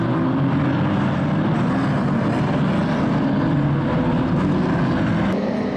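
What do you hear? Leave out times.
A pack of pre-1980 classic banger race cars' engines revving hard together, the pitch wavering up and down as drivers accelerate and back off.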